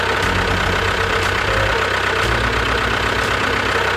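Tractor engine running steadily with an even low pulse while the mini tractor hauls a sand-loaded trolley.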